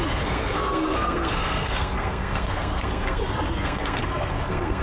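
Domestic pigeons cooing in low, wavering calls, with a faint high warbling note repeating about once a second.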